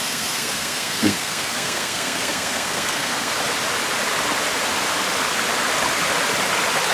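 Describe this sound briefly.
Small forest stream splashing over rocks in a little cascade.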